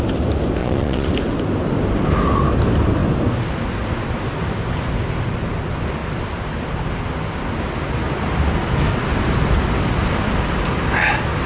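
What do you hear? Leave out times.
Ocean surf washing and breaking against rocks below, with wind rumbling on the microphone.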